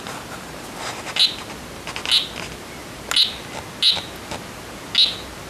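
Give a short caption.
Strawberry poison dart frog (Oophaga pumilio, 'Blue Jeans' morph) calling with short, high chirps.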